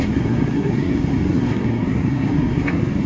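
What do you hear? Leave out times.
Steady drone of a truck-mounted carpet cleaning machine's engine running.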